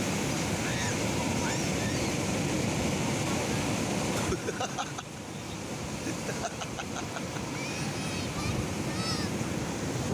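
Ocean surf breaking and washing up a sandy beach, with wind on the microphone. Brief distant calls cut through about halfway through.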